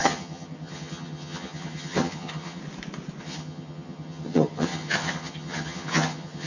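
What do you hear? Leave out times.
Cardboard packaging being handled: irregular taps and knocks of a cardboard box being opened.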